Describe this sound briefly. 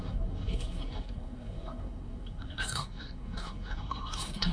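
Brown paper fast-food bag crinkling as a hand reaches in for French fries, with chewing and crunching of the fries in between.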